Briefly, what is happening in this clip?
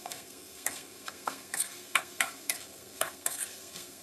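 Metal spatula scraping and clinking against a wok as chicken, lemongrass and basil are stir-fried, over a faint sizzle.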